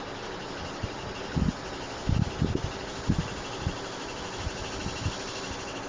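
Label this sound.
room noise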